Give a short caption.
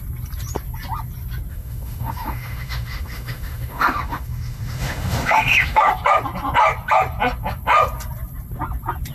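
Ducks quacking in short calls, scattered throughout, with two louder runs of rapid calls.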